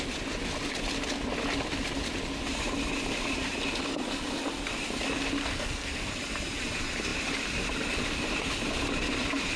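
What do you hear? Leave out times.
A mountain bike rolling over a dry-leaf-covered dirt trail, heard from the rider's camera: tyre and trail noise with a steady whirring from the bike and scattered small clicks and rattles.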